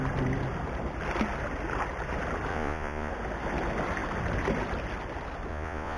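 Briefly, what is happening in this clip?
Steady wind and sea noise at the water's edge: wind rumbling on the microphone over small waves washing against the rocks.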